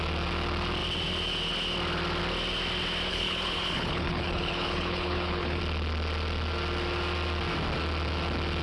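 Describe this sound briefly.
Thunder Tiger MiniTitan E325 electric RC helicopter in flight, heard from a camera carried on the model: its motor and rotor make a loud, steady whine over a heavy low hum, the pitch holding with brief dips.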